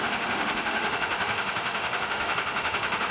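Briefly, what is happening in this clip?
Bobcat M611 skid-steer loader's engine running steadily with a rapid, even mechanical clatter as the loader works.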